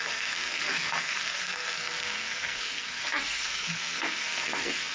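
Small cauliflower florets sizzling in hot oil in a kadhai, stirred with a steel ladle that knocks against the pan, sharply twice past the middle.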